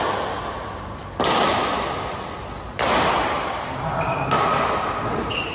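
Badminton rackets hitting a shuttlecock in a doubles rally: five sharp hits about a second and a half apart, each echoing in a large hall, with short high squeaks between the hits.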